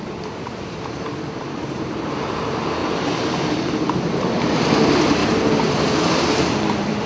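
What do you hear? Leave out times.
Road traffic: a motor vehicle passing close by.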